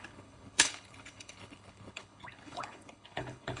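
Plastic clicks and light knocks as a clear plastic racking tube and bottling wand from a beer-brewing kit are handled. There is one sharp click about a second in, then a few fainter clicks near the end.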